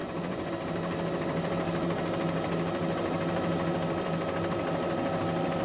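Steady engine drone of the aircraft filming from above, an even hum with a hiss over it that holds level throughout.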